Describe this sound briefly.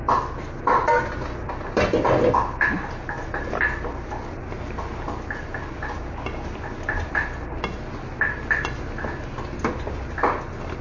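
A wooden spatula stirring shrimp in a metal pot, knocking and scraping irregularly against the pot.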